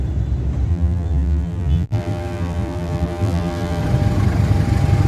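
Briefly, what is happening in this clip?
Electric commuter trains running along the line: a steady low rumble of wheels and traction motors.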